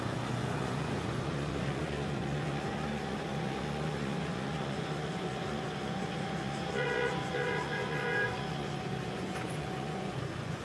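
Motor scooter running through city traffic, with steady engine and road noise. About six and a half seconds in, a vehicle horn gives a quick run of short honks.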